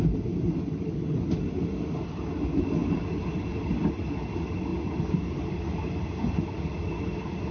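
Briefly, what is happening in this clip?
Passenger train running on the rails: a steady, loud rumble of wheels and carriage.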